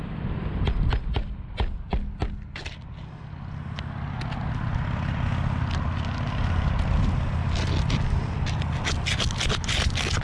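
Steel claw hammer striking roofing nails into asphalt shingles: a run of about six sharp blows a second or so in, then a quicker flurry of lighter taps near the end, over a low steady rumble.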